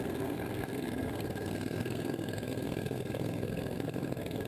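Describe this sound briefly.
Engine of a vintage 1970 Hustler 6x6 ATV running steadily as the machine is driven, with a steady high whine over the engine note.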